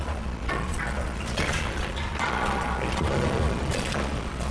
SBG, Plaça Nueva - Obras
Desmontaje de las estructuras de la antigua fábrica, parte del trabajo de acondicionamiento para acometer la construcción de lo que será la nueva plaza del pueblo.